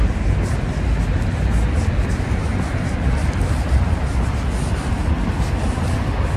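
Walking footsteps scuffing on a park path, heard as faint repeated scratchy steps over a steady low rumble.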